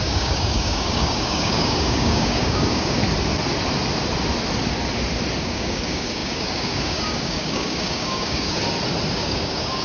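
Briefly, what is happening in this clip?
Sea surf washing against a rocky shore, a steady rushing noise.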